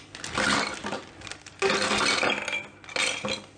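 Hard plastic hose fittings and clear rigid aquarium filter pipes clinking and knocking together while a plastic bag crinkles, in several bursts as the parts are handled and packed into the bag.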